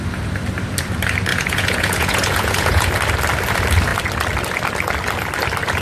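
Engines of fire trucks running steadily to pump water for a ceremonial water arch, a low hum. From about a second in, a dense, irregular patter of clicks and crackles sits on top of it.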